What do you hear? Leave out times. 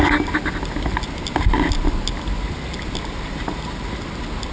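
Small knocks and clatters on a fishing boat over a low, steady rumble.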